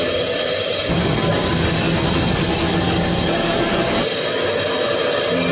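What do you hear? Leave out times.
Mazak Variaxis i-800T five-axis machining centre milling the teeth of a spiral bevel gear with a small end mill: a steady machining hiss with a few steady tones underneath.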